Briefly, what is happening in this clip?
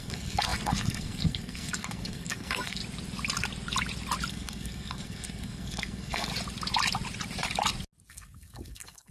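Water splashing and sloshing in a metal basin as hands rub and turn raw pork ribs, many small splashes and drips over a low steady hum.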